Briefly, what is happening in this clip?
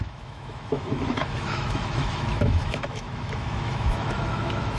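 Scattered clicks and knocks of hand work on a car battery: a ratchet on a battery terminal clamp.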